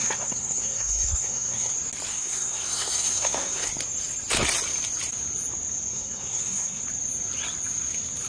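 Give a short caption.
Night insects chirring in a steady, faint, high-pitched drone.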